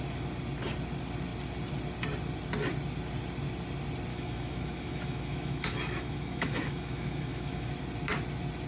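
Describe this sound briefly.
Spatula clicking and scraping against a frying pan at irregular moments while chicken strips and cabbage are stir-fried, with sizzling over a steady low hum.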